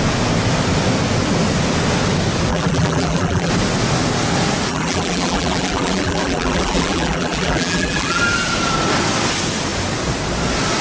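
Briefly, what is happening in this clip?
Storm surf breaking and seawater surging, a loud, steady rush of water noise with no let-up, much of it likely wind on the microphone.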